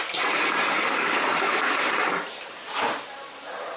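Hookah water bubbling with a rapid, even gurgle as smoke is drawn through the hose, stopping about two and a half seconds in; a short breath follows near the end.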